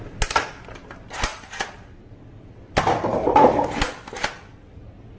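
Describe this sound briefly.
Toy guns clicking and snapping as they are cocked and fired: irregular sharp clicks in clusters, some in quick runs, with short rattling bursts between them.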